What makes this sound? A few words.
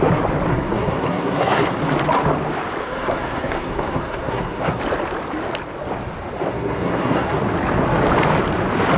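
water against hull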